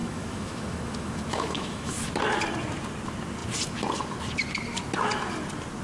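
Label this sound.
tennis ball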